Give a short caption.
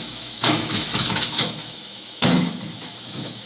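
A series of irregular knocks and clatters, about a dozen.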